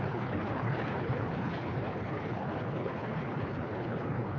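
Muddy floodwater torrent rushing past, a steady, unbroken roar of churning water.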